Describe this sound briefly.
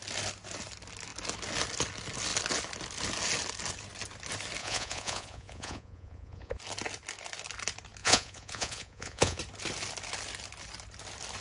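Plastic mailer bag and bubble wrap crinkling as hands tear them open, with several sharp rips.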